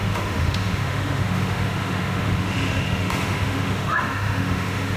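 Badminton hall between rallies: a steady low hum, with a couple of brief shoe squeaks on the court floor and one sharp tap a little past three seconds in.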